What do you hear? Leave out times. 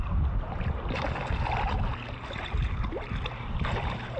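Water splashing and gurgling around a kayak in three bursts as a hooked smallmouth bass is played on the rod, over a steady low rumble.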